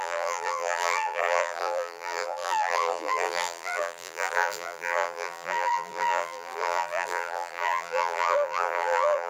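A pack of sled dogs yipping, barking and whining all at once in a constant, overlapping din.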